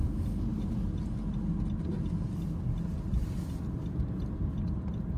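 Car cabin noise while driving: a steady low rumble of engine and tyres on the road, heard from inside the car.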